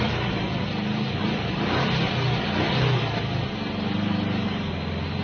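A car running, with a steady engine hum and road noise.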